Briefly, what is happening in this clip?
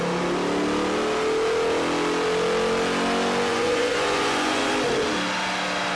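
Jeep Grand Cherokee SRT8's 6.1-litre Hemi V8, with its stock air intake, under load on a chassis dyno.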